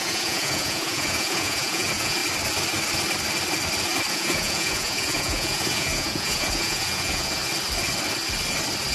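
Braun hand blender with its whisk attachment running steadily, beating a whipped-cream mix: an even whir with a steady high motor whine. It switches on at full speed right at the start.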